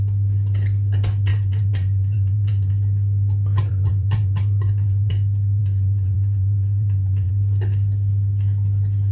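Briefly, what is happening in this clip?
Wire whisk beating thin chickpea-flour batter in a glass bowl, its wires clicking irregularly against the glass.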